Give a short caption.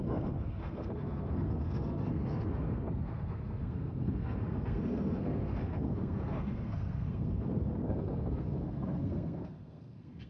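Wind buffeting the microphone while skating at speed: a low, rushing noise that swells and dips.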